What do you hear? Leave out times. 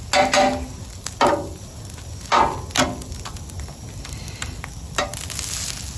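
Two metal spatulas chopping and scraping scrambled eggs on a hot steel flat-top griddle.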